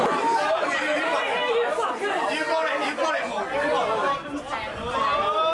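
Crowd of spectators chattering and calling out, many voices overlapping.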